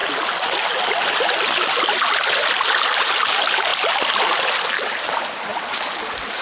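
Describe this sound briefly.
Shallow stream running over rocks, a steady rushing trickle that swells slightly mid-way.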